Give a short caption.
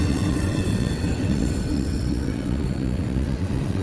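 Double-stack container train passing at close range: a steady rumble of steel wheels on rail, with high-pitched wheel squeal rising several times.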